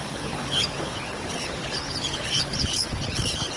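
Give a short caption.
A large mixed flock of gulls and terns calling without a break: many short, high calls overlapping into a constant chatter, with a faint low steady hum underneath.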